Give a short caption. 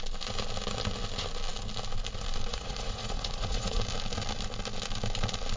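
Small kindling fire of lichen and twigs catching in an open wood-stove firebox, crackling with many sharp pops over a steady low rumble.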